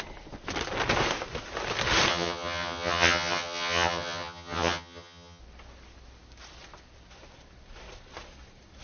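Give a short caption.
Dry, loose soil being scooped with a small spade and tipped out, a run of scraping and rustling noises.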